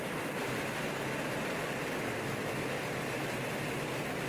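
Heavy rain pouring down in a steady, even rush.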